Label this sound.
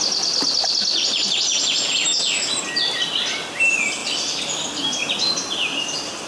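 bird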